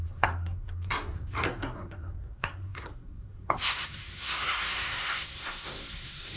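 Light clicks and knocks as the small front caster tire of a zero-turn mower is turned and its valve stem handled. About three and a half seconds in, a steady hiss of compressed air starts through an air-hose tire inflator with a dial gauge on the valve, as the tire is aired up to about 30 psi.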